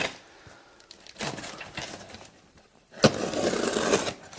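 A knife slitting the packing tape on a cardboard box: a sharp tap a little over three seconds in, then about a second of scratchy slicing along the tape, with a couple of small clicks near the end.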